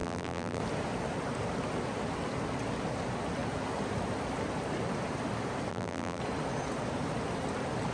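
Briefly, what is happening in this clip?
Shallow creek water running steadily, an even rushing with no breaks.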